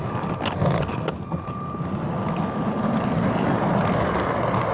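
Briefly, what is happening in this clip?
Garden-railway model train, a Percy locomotive hauling tank wagons, running past on the track.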